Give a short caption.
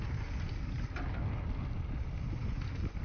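Steady low rumble of wind buffeting the microphone of a helmet-mounted GoPro while riding a mountain bike.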